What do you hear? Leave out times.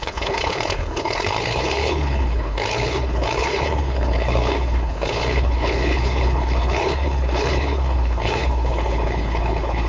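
Tracked all-terrain vehicle's engine running under load, with its tracks clanking repeatedly as it pulls away over muddy ground.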